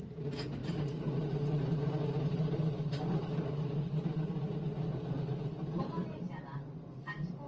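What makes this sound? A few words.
train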